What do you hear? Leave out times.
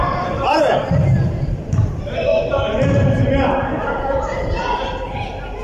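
Shouting voices echoing around a large indoor sports hall during a youth football match, with several dull thuds of the ball being kicked.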